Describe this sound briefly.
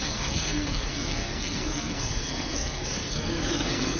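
Small songbirds chirping.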